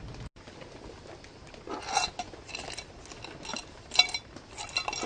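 Several light metallic clinks and taps, scattered a second or so apart, as of metal gear being handled.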